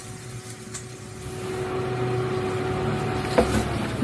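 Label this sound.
car engine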